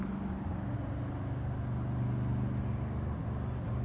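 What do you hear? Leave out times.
Heavy lorry diesel engines running steadily as trucks drive along the road, over road noise.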